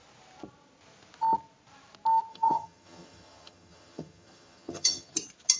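Nokia 3720 classic keypad tones: three short beeps between about a second and a half and three seconds in, each with the click of a key press as the menus are navigated. Near the end comes a run of sharp clicks and handling noise from the phone.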